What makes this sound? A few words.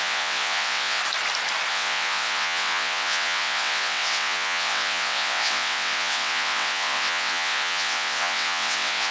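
rain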